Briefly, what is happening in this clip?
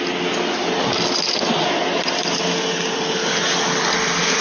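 Boat's outboard motor running steadily at low trolling speed.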